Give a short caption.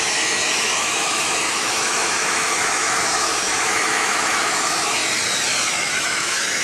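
A hair dryer fitted with a diffuser switches on suddenly and runs steadily, blowing air across wet acrylic paint on a canvas. Its level rises and falls slightly as it runs.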